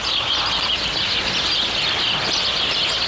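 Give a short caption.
Small birds chirping densely and steadily.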